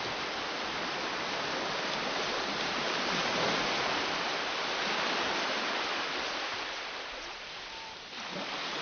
Soundscapes > Nature
SeaShore Wave 3
wave, nature, beach, seashore, sea